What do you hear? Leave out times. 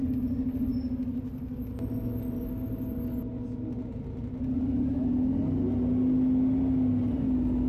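Volvo B7RLE bus's 7-litre six-cylinder diesel and ZF automatic gearbox running under way, heard from inside the passenger saloon as a steady drone.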